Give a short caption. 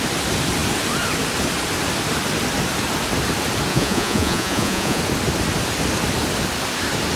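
Ocean surf breaking and washing up the shore in a steady rush of noise, with wind buffeting the microphone.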